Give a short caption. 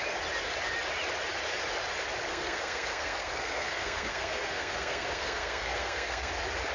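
Small river flowing, a steady rushing of water over the riffles.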